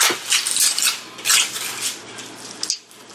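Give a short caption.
Paper wrapper around a takeout naan bread crinkling in quick, irregular crackles as a piece is pulled out. Sparser, quieter crackles follow as the naan is torn in two.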